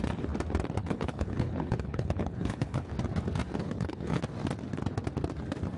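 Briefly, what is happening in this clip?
Fireworks display recorded at the launch site: a dense, unbroken run of bangs and crackling, many rapid reports overlapping over a low rumble.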